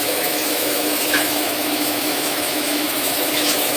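Shower running: a steady hiss of water spraying into a tiled stall, with a faint steady hum underneath.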